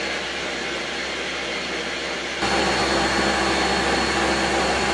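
Countertop blender running, pureeing peppers into green sofrito: a steady motor noise that gets louder about two and a half seconds in and cuts off suddenly at the end.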